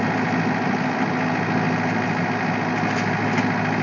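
Caterpillar 305-5D mini excavator's diesel engine running steadily while the bucket works the ground, with one sharp click near the end.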